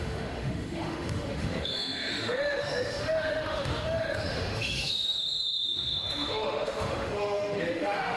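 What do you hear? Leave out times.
Basketball being dribbled on a hardwood gym floor, with short high sneaker squeaks and players' and spectators' voices ringing in a large hall.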